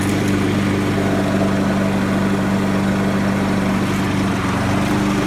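Briggs & Stratton 625 series 150 cc engine on a Craftsman self-propelled walk-behind mower, running steadily with a constant hum while the rear-wheel self-propel drive pulls the mower along.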